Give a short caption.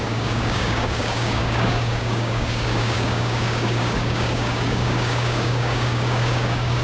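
Yamaha outboard motor driving a Quintrex 490 boat at speed, with the wake rushing and wind buffeting the microphone.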